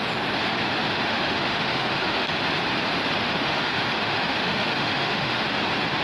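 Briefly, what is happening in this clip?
River water rushing steadily over rapids.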